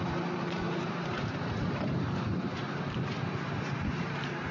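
Boat engine humming low under wind buffeting the microphone; the hum fades about half a second in, leaving the wind and a few scattered knocks.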